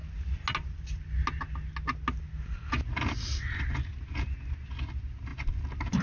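Scattered light clicks and knocks of metal and plastic car interior parts being handled, the sharpest just under a second in, with a brief rustle about three and a half seconds in, over a low steady hum.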